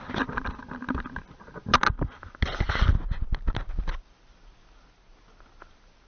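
Handling noise on a head-mounted GoPro's microphone: loud, irregular rubbing, scraping and knocking as the camera is fitted and moved about, stopping suddenly about four seconds in and leaving a faint background.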